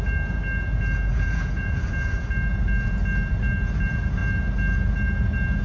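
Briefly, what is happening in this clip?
Double-stack container freight train rolling past a grade crossing: a steady low rumble of wheels and cars.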